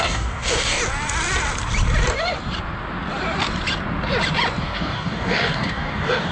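Axial SCX10 II scale RC crawler's electric drivetrain grinding and ratcheting as it crawls over boulders, with clicks from the tyres and chassis on rock. Wind rumbles on the microphone throughout, with a loud gust or bump about two seconds in.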